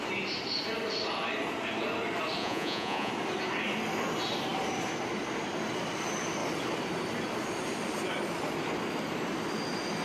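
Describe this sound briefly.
New York City subway train of the R142 series running along the platform.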